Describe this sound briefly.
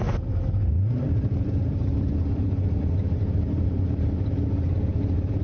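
A drag-racing Lincoln Town Car's engine revving up with a long rushing noise, as in a burnout.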